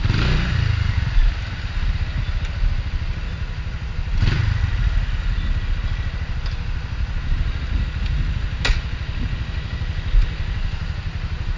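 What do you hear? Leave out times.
Motorcycle engine idling with a steady low rumble, with a few short knocks and clicks.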